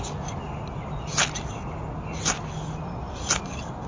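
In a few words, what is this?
ferro rod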